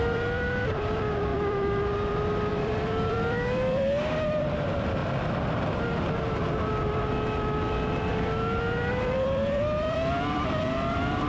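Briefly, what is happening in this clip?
The 3.0-litre BMW V10 of a 2003 Williams FW25 Formula One car heard onboard at speed.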